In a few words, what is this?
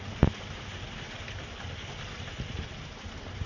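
rain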